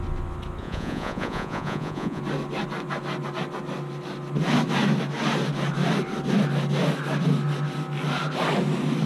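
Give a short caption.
Hands rubbing and pressing glue-wet canvas down onto the camper's wooden side, an irregular run of scraping strokes as the fabric is smoothed and worked flat.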